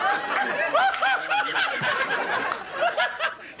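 Sitcom studio audience laughing together after a joke, dying away near the end.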